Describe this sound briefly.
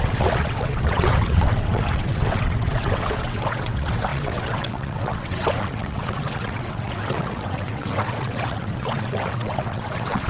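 Police patrol boat's engines idling, a steady low rumble.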